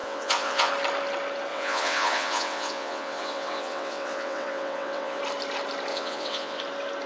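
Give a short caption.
Pool water splashing and trickling in several short bursts as a long-handled skimmer net is dipped and swept through it, over a steady low hum.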